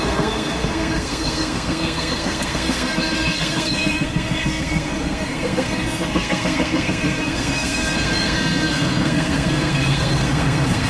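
Intermodal freight train's container and trailer cars rolling past close by: a loud, steady rumble of steel wheels on the rails.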